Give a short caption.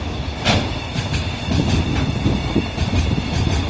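Container flat wagons of an electric-hauled freight train rolling past at speed: a continuous low rumble with intermittent sharp clacks as the wheels cross rail joints.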